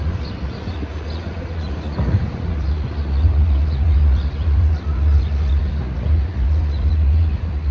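A few bird chirps over a low rumble that grows stronger about three seconds in.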